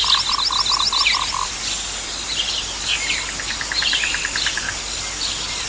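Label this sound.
frogs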